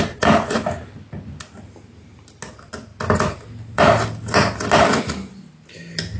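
Irregular clicks, taps and scrapes of a small metal screwdriver working against the metal chassis and circuit boards of a military radio control box, with a short quiet stretch about one and a half seconds in.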